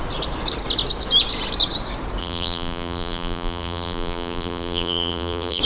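Small birds chirping and twittering in the background, largely sparrows, in two bouts with the second starting near the end. A low steady hum of distant road traffic runs underneath.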